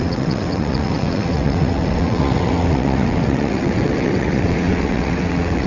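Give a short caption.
Outdoor ambience.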